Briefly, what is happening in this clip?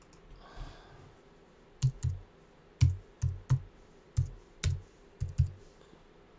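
Computer keyboard keys clicking as a short search is typed.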